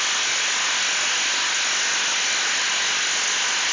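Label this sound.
impact wrench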